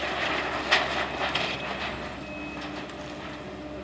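Link-Belt demolition excavator tearing apart a building: continuous crunching and clattering of breaking wood, metal and masonry, with a sharp crack about a second in and a faint steady mechanical hum in the second half.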